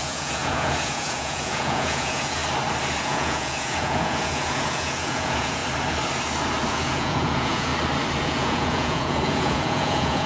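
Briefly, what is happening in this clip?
An engine running steadily.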